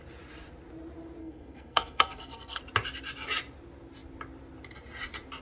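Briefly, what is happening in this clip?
Kitchen knife sawing through bread crusts and a fruit sandwich on a cutting board: scratchy cutting strokes in irregular bursts, with short knife-on-board scrapes and taps.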